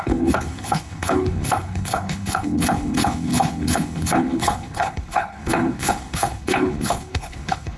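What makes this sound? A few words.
knife chopping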